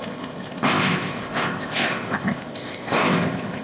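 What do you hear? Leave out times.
Sheep calling over a newborn lamb.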